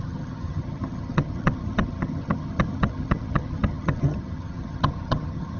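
A phone's edge rubbed back and forth over a vinyl decal on car window glass to smooth it down, making a run of short, even clicks about three a second, starting about a second in.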